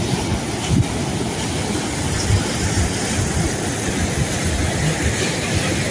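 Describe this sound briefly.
White-water river rushing over boulders below a dam's open sluice gates: a steady, continuous rush of water.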